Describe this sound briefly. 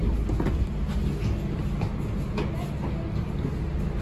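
Scania OmniCity double-decker bus on the move, heard inside the cabin: a steady low drone from the engine and road.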